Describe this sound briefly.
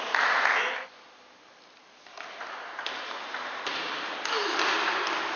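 Table tennis rallies: the celluloid ball clicking off the bats and the table, over a noisy haze of crowd sound.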